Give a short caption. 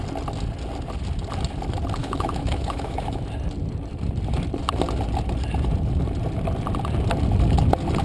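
Mountain bike riding fast downhill on a dirt trail: continuous wind buffeting on the chest-mounted camera's microphone, tyres rolling over dirt and the bike's parts rattling with many small knocks.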